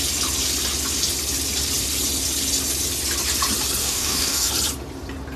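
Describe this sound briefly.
Kitchen faucet running steadily into the sink.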